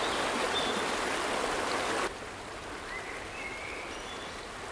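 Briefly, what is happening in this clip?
River water rushing over rapids in three stretches that start and stop abruptly, alternating with quieter stretches of small birds chirping over a faint steady background.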